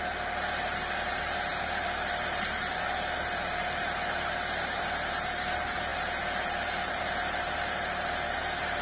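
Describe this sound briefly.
Detailing equipment running steadily: an unbroken machine drone with a constant mid-pitched whine.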